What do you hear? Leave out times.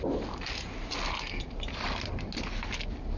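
Footsteps crunching on gravel: a string of irregular short crunches over a low steady rumble.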